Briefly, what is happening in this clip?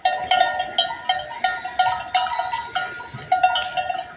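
Cowbells on grazing cows clanking irregularly and fairly faintly.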